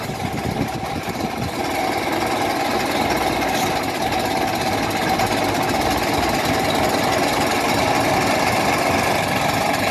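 Half-cab double-decker bus's diesel engine running as the bus moves slowly off, the sound growing steadily louder as it comes closer.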